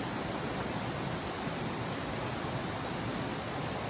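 Steady rushing of a shallow river and waterfall.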